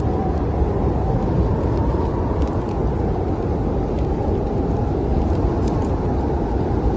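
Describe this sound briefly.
Steady, deep rush of snowstorm wind, with scattered crackles and pops from a wood fire burning in a fireplace.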